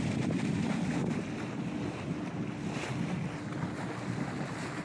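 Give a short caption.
Wind buffeting the microphone and water rushing and splashing along the bow of a moving fishing boat, swelling and easing in surges, over a faint steady engine hum.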